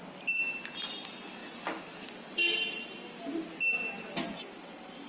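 A few short, high-pitched beeps from the game box's piezo buzzer, the buzzer that sounds when a hand is placed over the wrong odd/even sensor.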